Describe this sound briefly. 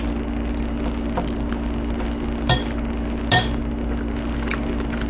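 Metal fork clinking against a ceramic bowl of macaroni and cheese.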